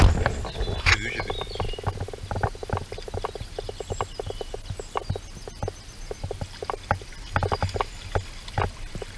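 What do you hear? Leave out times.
Handling noise from an angler wading and fishing with spinning tackle.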